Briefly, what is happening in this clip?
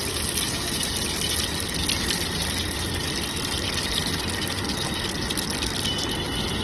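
Steady roar of a gas stove burner under a large iron pot of oil heating for tempering.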